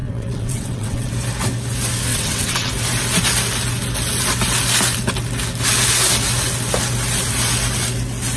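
Thin plastic grocery bag rustling and crinkling as a boxed item is pulled out of it, in a run of scratchy bursts that are loudest about four and a half and six seconds in.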